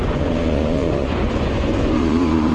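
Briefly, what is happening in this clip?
Off-road racing dirt bike and quad engines running and revving, their pitch rising and falling over a steady noisy din.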